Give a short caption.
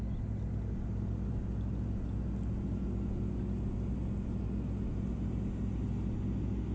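A recovery truck's engine running steadily through the pull-out.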